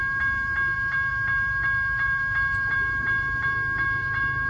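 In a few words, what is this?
crossing bell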